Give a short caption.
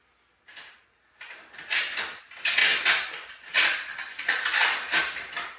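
Rustling and scraping of a salt container and a measuring spoon as a teaspoon of sea salt is measured out: a run of short scraping strokes with brief pauses.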